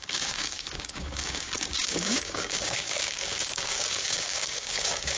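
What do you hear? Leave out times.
Clear plastic packaging bag crinkling and rustling in the hands as sheets of thick scrapbooking paper are tugged out of it. The bag is tight and holds the paper fast.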